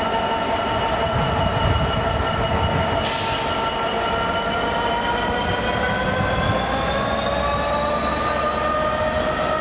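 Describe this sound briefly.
A Class 166 diesel multiple unit running along the platform with its diesel engine humming. After a cut, a Class 66 diesel locomotive hauls a container freight train past.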